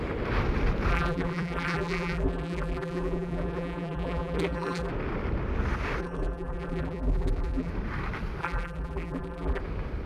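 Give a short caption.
Wind buffeting the microphone during a downhill run on a ski slope, with repeated, irregular hissing scrapes of edges sliding across the snow.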